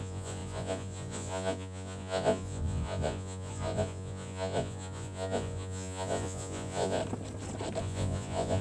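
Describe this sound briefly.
Quick, rhythmic taps and scuffs of a person's feet on a floor mat during mountain climbers, over a steady low hum.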